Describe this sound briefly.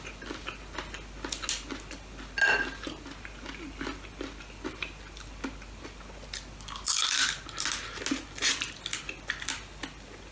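Close-up eating of steamed crab: shells and legs bitten, cracked and crunched between the teeth, with chewing in between, in irregular bursts.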